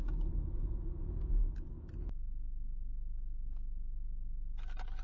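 Low rumble of a car heard inside the cabin, with scattered small clicks. About two seconds in, the rumble cuts off abruptly, leaving a steady low hum, and a brief rustle comes near the end.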